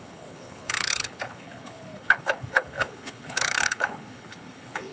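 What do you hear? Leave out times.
Hand socket ratchet clicking in short runs while valve cover bolts are undone, with scattered sharp clinks and taps of metal tools.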